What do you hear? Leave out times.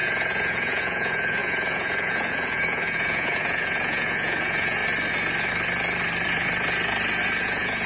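Borewell drilling rig drilling with its air-driven down-the-hole hammer, a loud, rapid, steady hammering mixed with rushing air.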